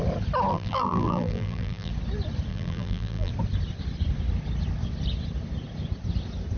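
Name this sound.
puppy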